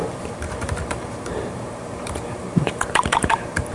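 Typing on a computer keyboard: a few faint keystrokes, then a quick run of sharper keystrokes about three seconds in.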